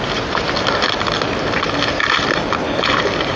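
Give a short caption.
Clear adhesive tape pulled off its roll in several short rips.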